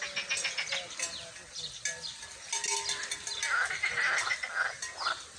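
A chorus of frogs, many short overlapping croaking calls repeating throughout.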